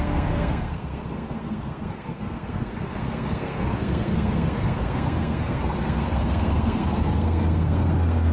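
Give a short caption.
City transit buses running and pulling away.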